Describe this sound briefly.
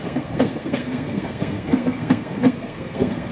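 Passenger train running, heard from aboard: a steady rumble of wheels and running gear with frequent clicks over the rail joints.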